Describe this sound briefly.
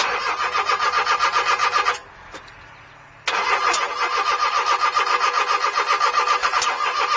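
Three-cylinder engine of a 1992 Daihatsu Hijet mini truck cranking and trying to start: a faint steady hum of the fuel pump first.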